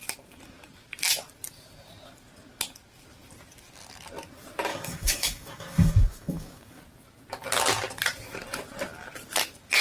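Clear plastic toy cup being pried open with a plastic Play-Doh tool: scattered clicks and crackles of stiff plastic with handling rustle, a low knock about six seconds in, and the loudest cluster of plastic clicks near the end.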